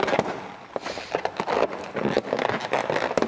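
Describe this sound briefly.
Latex balloons being handled and tied by hand, rubbing and squeaking against each other in a dense run of sharp crackles and squeaks.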